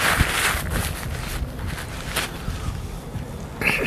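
Paper napkin rustling close to a clip-on microphone as a mouth is wiped, loudest in the first second, over a low rumble of wind on the microphone. A brief high-pitched sound comes near the end.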